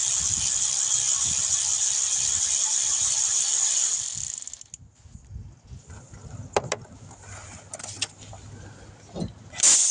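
A cordless electric ratchet runs for about five seconds on the nut of the AC compressor's refrigerant line, then a few clicks from a hand ratchet. Near the end a sudden loud hiss bursts out as the line comes loose on a system still holding Freon.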